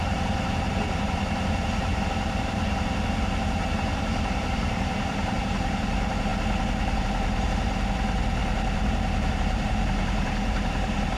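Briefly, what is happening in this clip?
Alon A2 Aircoupe's four-cylinder engine and propeller droning steadily in flight, heard from inside the cabin.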